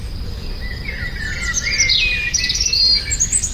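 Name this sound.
songbird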